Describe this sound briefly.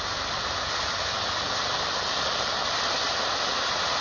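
Firework cone fountain (Watt Fire Goddess) burning with a steady, loud hiss of spraying sparks.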